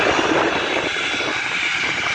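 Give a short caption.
Boeing 737 jet engines at taxi power.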